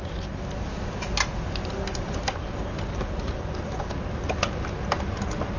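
Scattered light clicks and taps of hands handling a GRiD 1520 laptop, its keys and case, irregular and a second or so apart, over a low steady hum.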